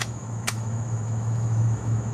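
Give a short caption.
Steady high chirring of crickets.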